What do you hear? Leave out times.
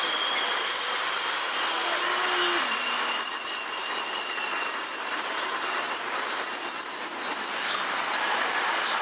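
Steel railroad wheels squealing on curved track: several thin, high-pitched squeals that come and go over a steady hiss.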